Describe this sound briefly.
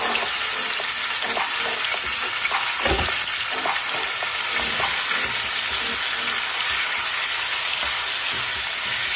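Marinated chicken breast strips frying in hot oil in a nonstick pan.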